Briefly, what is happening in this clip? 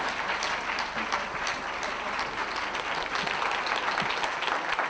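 Audience applauding.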